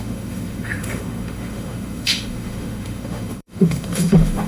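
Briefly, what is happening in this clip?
Close-miked eating: chewing and mouth sounds of poori and aloo sabzi, with scattered clinks of a metal spoon and bowls and the squish of bread dipped in curry.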